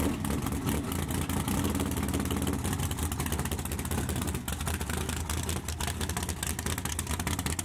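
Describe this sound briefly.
Big-block V8 of a third-generation Chevrolet Camaro drag car idling with a choppy lope at the starting line.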